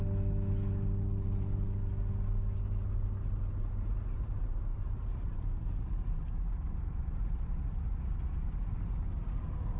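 A car driving at steady speed: an even, low rumble of road and wind noise with no changes in engine pitch.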